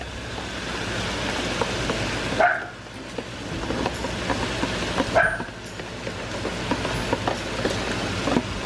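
Chicken and onions sizzling in a frying pan as dry glutinous rice is poured in, with a steady crackle. Two short, sharp yelps cut through, about three seconds apart.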